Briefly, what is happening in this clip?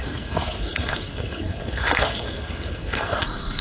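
A topwater fishing lure being drawn across calm water, with faint water sounds and a few sharp ticks.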